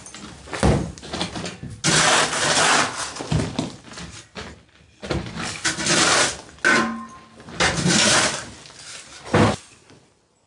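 A sledgehammer strikes stone about half a second in. A steel shovel then scrapes and scoops broken stone and plaster rubble off a floor in three long strokes, with another sharp knock near the end.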